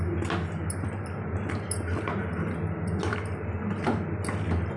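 A spoon stirring chunks of potato and cauliflower in a non-stick kadai: irregular clicks and scrapes against the pan, about eight in all, over a low steady hum.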